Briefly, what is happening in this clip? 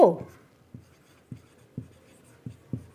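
Whiteboard marker writing words on a whiteboard.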